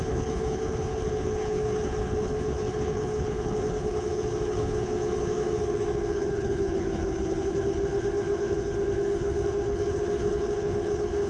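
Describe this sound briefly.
7-inch FPV quadcopter's brushless motors and propellers buzzing steadily, heard through the onboard GoPro: a strong hum with several higher tones above it, the pitch shifting slightly with throttle. A rough wind rush lies underneath.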